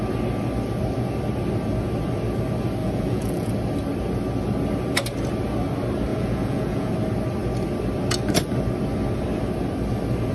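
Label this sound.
machine hum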